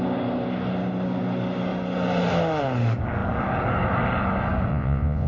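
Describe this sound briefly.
Single-engine aerobatic propeller plane's engine running at high power, its note shifting up and down.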